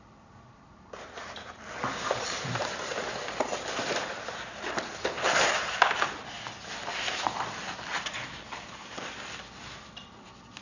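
Paper being handled: a painted sheet and the large white sheet under it rustle and crackle as they are lifted, turned over and rolled. It starts about a second in, is loudest midway, and eases off near the end.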